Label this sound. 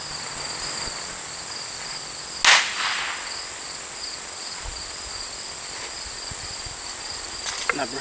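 crickets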